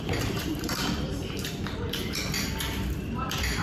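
Close-up eating sounds: chewing, lip smacks and fingers squishing rice on paper plates, coming as many short irregular clicks, with a louder clack about three and a half seconds in.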